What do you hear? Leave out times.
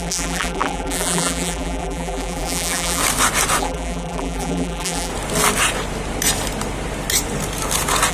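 Knife and fork cutting fried cireng (tapioca fritters) on a wooden cutting board and a ceramic plate: irregular scrapes and taps of metal on wood and china, in scattered clusters.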